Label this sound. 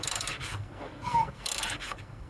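ratchet wrench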